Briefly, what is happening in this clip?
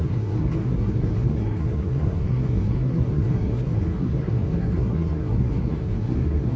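Cabin noise of a Boeing 737-800 moving slowly on the ground: the steady low rumble of its CFM56 jet engines and airframe.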